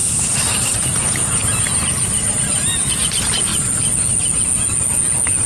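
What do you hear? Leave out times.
Rural field ambience: a steady, high, finely pulsing insect trill with scattered short bird chirps.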